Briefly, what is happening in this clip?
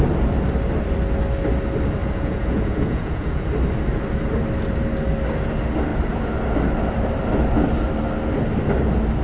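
Keikyu 2100-series electric train running along the line, heard inside the passenger car: a steady rumble of wheels on rail with the traction motors' hum as several steady tones above it.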